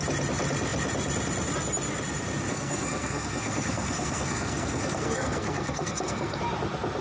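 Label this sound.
lathe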